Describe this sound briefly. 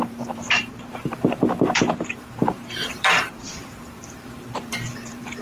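Scattered clicks, taps and scuffs of small objects handled on a desk while painting, picked up by a video-call microphone, with a steady low hum underneath.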